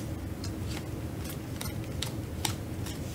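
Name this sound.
trading cards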